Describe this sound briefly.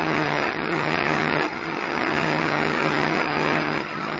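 Steady mechanical hum with a rushing hiss, dipping briefly a few times.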